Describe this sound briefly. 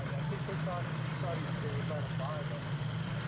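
Hobby stock race cars running on the track, a loud, steady engine drone from several cars at once.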